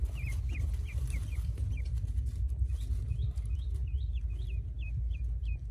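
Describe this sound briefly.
Pekin ducklings peeping.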